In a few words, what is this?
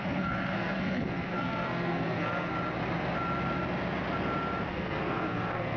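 back-up alarm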